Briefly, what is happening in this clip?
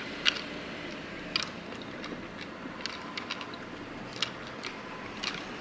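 Two white-tailed deer bucks sparring with antlers locked: scattered, irregular sharp clicks of antler against antler, with light crunching of dry leaves underfoot.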